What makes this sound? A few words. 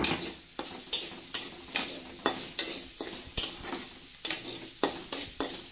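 stirring spatula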